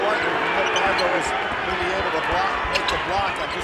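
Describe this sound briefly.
Basketball game in an arena: a steady crowd murmur with a basketball bouncing on the hardwood court.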